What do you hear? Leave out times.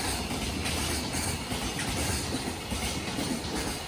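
Freight train's container wagons rolling past at speed, their wheels clattering in a steady rapid clickety-clack over the rail joints and turnouts.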